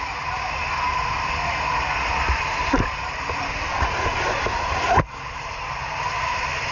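Steady street din of a water tank truck running and its hoses spraying water, with voices mixed in. A few sharp knocks, and an abrupt break in the sound about five seconds in.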